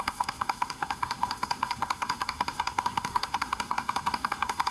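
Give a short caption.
Small model hot air engine with a glass cylinder running steadily, its moving parts making a rapid, even ticking clatter.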